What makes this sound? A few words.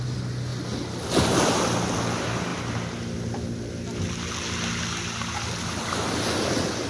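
sea waves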